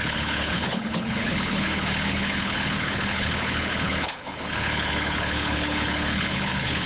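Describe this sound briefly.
Kubota L3540 tractor's three-cylinder diesel engine running steadily at idle.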